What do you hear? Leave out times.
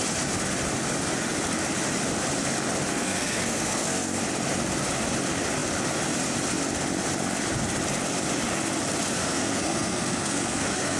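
Turbine rescue helicopter running on the ground with its main rotor turning: a steady turbine whine over the rotor's rumble, holding level without rising or falling.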